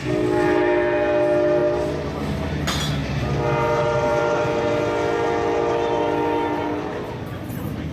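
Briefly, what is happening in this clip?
Amtrak locomotive air horn sounding a chord in the grade-crossing pattern of long, long, short, long, with the passing train's low rumble underneath.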